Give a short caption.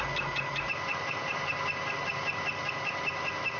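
Bridgeport vertical milling machine fly cutting a flat face with a carbide-insert fly cutter: a steady whir of the spindle with a rapid, even rhythm of ticks as the insert strikes the metal.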